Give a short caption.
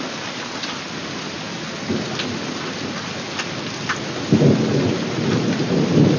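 Thunderstorm: steady rain falling.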